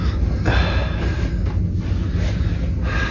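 A few short, breathy exhalations and sniffs close to the microphone over a steady low hum in a small cabin.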